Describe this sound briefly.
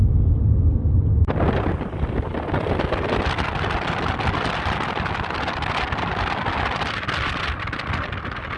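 Wind rushing over the microphone and road noise from a moving car.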